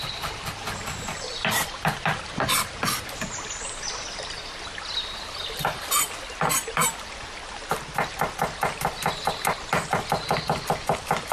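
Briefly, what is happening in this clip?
Chef's knife chopping garlic cloves.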